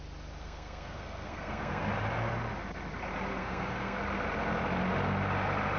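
Engine of a vintage car running as it drives closer along a street, growing louder from about a second in.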